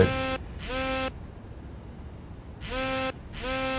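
Smartphone vibrating on a wooden desk with an incoming call: two short buzzes in quick succession, a pause, then two more near the end.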